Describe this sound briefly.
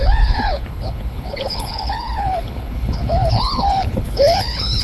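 Newborn kittens mewing.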